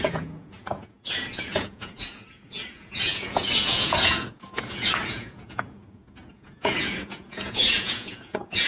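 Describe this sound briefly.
Red-eared slider snapping up floating food pellets at the water surface: irregular splashes and gulps with short pauses between them.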